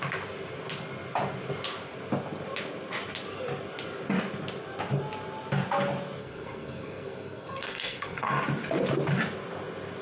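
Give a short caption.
Yardlong beans snapped into short pieces by hand, with the pieces dropping into a plastic basin.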